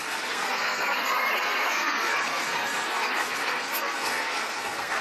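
Audience applauding, swelling to its loudest about one and a half seconds in and then slowly easing off.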